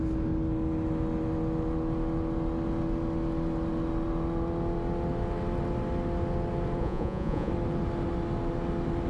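Sportbike engine running at steady cruising revs in fourth gear, a steady drone whose pitch edges up slightly about halfway through, over heavy wind rumble on the camera microphone.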